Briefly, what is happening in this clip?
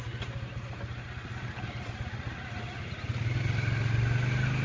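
Off-road vehicle engine running steadily at trail speed.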